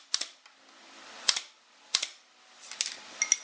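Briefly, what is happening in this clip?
Pneumatic brad nailer firing into a wooden brace.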